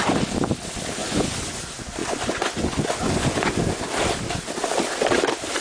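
Wind buffeting the microphone of a moving handheld camera, a loud rushing noise broken by irregular scuffs and crunches in snow.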